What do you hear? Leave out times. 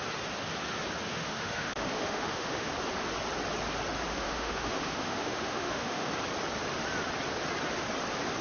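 Mountain stream running over rock ledges and small cascades.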